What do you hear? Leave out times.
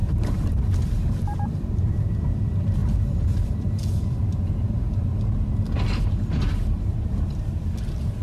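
Car's engine and road noise heard from inside the cabin as a steady low rumble while driving at low speed, with a few brief light knocks.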